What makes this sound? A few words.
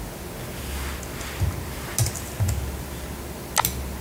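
computer mouse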